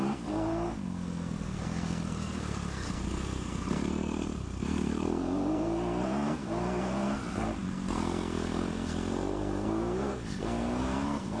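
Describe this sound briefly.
Motocross bike engine revving hard and rising in pitch again and again, dropping back at each gear change or throttle-off as the bike is ridden along a dirt track.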